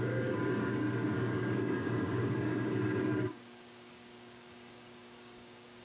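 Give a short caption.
Playback of a field audio recorder's recording of an empty room.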